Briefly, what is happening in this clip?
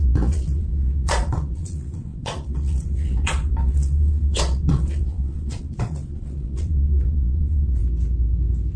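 Clear glitter slime being kneaded and squished by hand in a glass dish: irregular sharp clicks and pops as it is pressed and pulled.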